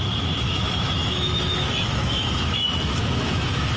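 Road traffic noise from within slow, dense traffic: a steady engine drone close by over the general rumble of surrounding vehicles.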